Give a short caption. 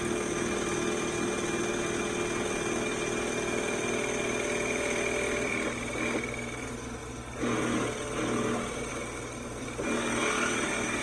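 Taig CNC milling machine running, its spindle driving an end mill that squares a 1018 steel bar: a steady mechanical whine with several held tones.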